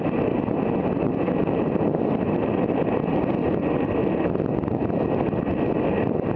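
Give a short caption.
Electric bike at full speed: steady wind buffeting the microphone, with the Bafang BBS02 mid-drive motor's steady high whine running through it.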